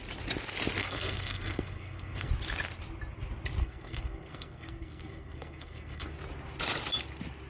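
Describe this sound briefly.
Irregular clicks, knocks and light rustling of small things being handled, with a few sharper knocks spread through and a faint steady low hum underneath.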